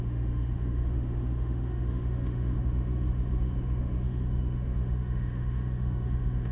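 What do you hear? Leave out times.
Steady low hum and rumble of a car's engine and tyres on wet asphalt, heard from inside the cabin while driving.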